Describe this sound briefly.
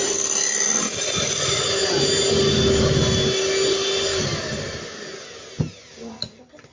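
Electric hand mixer whisking egg whites to stiff foam in a glass bowl, its motor running steadily.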